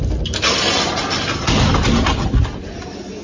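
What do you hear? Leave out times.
A series of knocks and thumps with rustling handling noise between them.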